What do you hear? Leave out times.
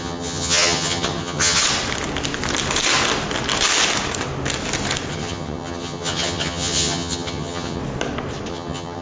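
A mailing envelope being opened and its papers pulled out and handled.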